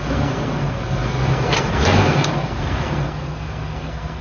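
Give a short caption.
Jeep Wrangler TJ's engine running steadily at low revs as it crawls over rocks.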